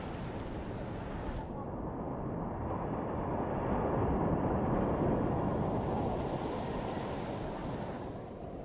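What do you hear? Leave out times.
Surf washing up the sand at the water's edge, with wind buffeting the microphone.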